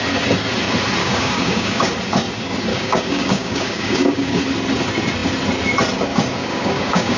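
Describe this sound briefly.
A train rolling past, its wheels clicking over rail joints in quick runs.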